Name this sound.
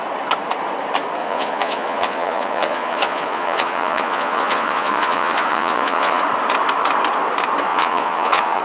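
miniature train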